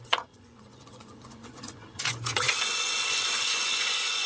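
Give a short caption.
Scattered knocks and clicks of tubing and tools being handled.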